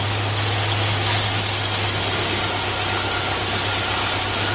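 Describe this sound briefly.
Subaru Legacy Touring Wagon tuned by STi's EJ20 turbocharged flat-four idling steadily.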